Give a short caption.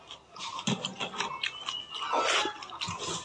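Close-up chewing of a raw green chilli pepper, with irregular crunchy clicks and wet mouth sounds.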